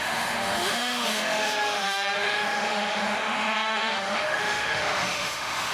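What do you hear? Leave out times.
Several small classic racing motorcycle engines revving hard as the bikes pass and pull away, each engine note climbing in pitch and dropping back at every gear change, over and over, with a steady lower drone underneath.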